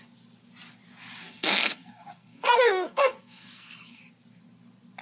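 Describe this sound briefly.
A baby laughing in a few short bursts.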